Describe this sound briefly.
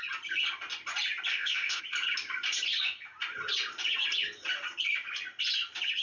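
Several budgerigars chattering and chirping continuously in a busy warble, with occasional short sharp clicks.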